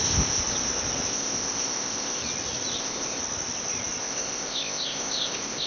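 Steady, high-pitched chorus of insects, with a pulsing trill above a constant whine, and a few faint short falling chirps over it.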